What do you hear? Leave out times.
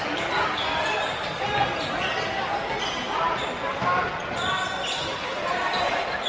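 A basketball being dribbled on a hardwood gym floor, with indistinct voices echoing around the large hall.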